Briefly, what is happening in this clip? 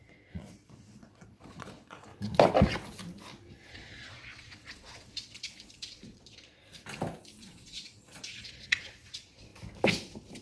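Labrador puppies scrambling about inside a plastic pet transport crate: scattered scrapes, knocks and rattles of claws and bodies against the crate and its wire door.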